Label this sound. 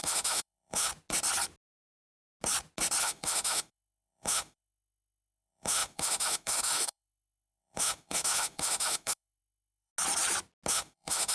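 drawing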